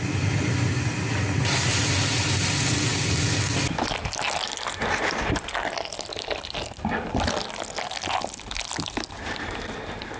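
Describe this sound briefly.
Water running and pouring while noodles are cooked.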